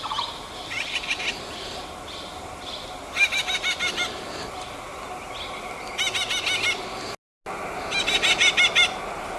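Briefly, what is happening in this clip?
Red-breasted parakeet chicks calling from their nest hole in a tree.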